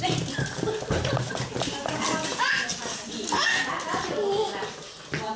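A baby vocalizing while playing, with two short, loud rising cries about two and a half and three and a half seconds in, amid light knocks and scuffles.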